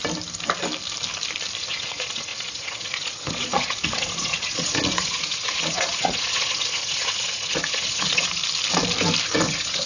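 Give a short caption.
Meat frying in hot vegetable oil in a metal pot: a steady sizzle, with scattered clicks and knocks of a spoon against the pot as pieces are lifted out.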